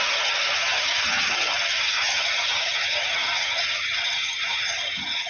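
Thick sauce sizzling in a nonstick frying pan, a steady hiss that slowly dies down.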